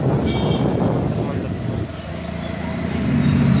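Street traffic and a two-wheeler's engine running as it rides along, a continuous rumble with a low engine hum that grows louder over the last second or two.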